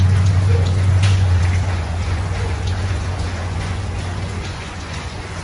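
Rainwater leaking through a tarped, storm-damaged flat roof and dripping inside the building: a steady patter with many scattered sharper drips. A low hum underneath fades away over the first few seconds.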